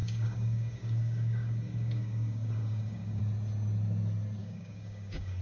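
A motor running with a low, steady hum that fades away near the end, with a few sharp clicks over it.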